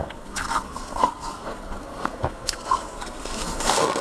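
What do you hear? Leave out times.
Soft freezer frost being bitten, crunched and chewed close to the microphone, a dense run of irregular crisp crunches, mixed with scraping as frost is pulled from the frosted-up freezer.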